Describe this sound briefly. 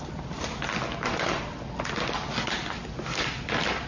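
Plastic packaging rustling and crinkling as a pre-moistened mop cloth is taken out of its packet, a string of short irregular crackles and ticks.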